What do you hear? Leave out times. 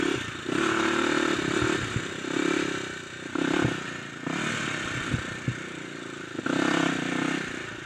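Kawasaki dirt bike engine being ridden hard on rough singletrack.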